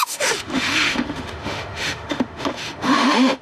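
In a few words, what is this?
drain cleaning machine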